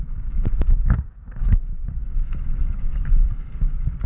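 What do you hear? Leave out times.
Wind buffeting the microphone and the rumble of mountain bike tyres over a loose gravel dirt trail on a fast downhill run, with frequent short knocks and clatters as the bike hits rocks and bumps.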